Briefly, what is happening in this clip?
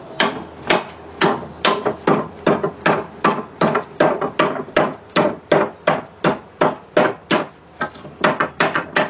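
Nessmuk-pattern knife chopping into a wooden board.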